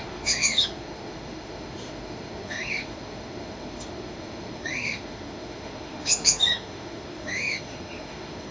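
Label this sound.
fox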